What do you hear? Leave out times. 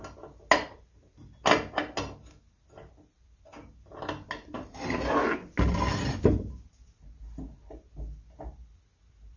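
Hands handling an old cast-iron crepe (fluting) iron: a string of short metal clicks, knocks and scrapes as its levers and parts are moved.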